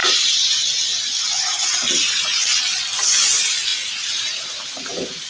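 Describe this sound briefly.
Butter sizzling as it melts in a frying pan of hot bacon fat.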